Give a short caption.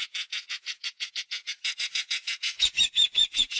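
Ospreys calling.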